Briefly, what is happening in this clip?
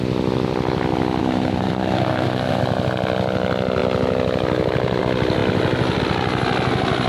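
Helicopters flying past with a steady rotor beat. Two passes, the beat falling in pitch as each goes by.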